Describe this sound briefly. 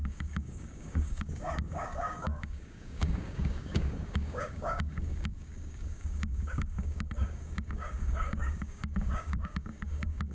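Wind rumbling over the microphone of a camera on a moving bicycle, with a dog barking in several short runs.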